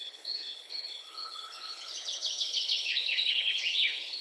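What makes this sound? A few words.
bird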